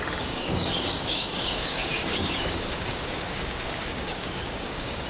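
Forest ambience: a steady background hiss with birds chirping, a brief rapid trill at the start, and two soft low thumps about a half and two and a half seconds in.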